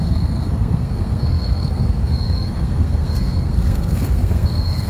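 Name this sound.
cricket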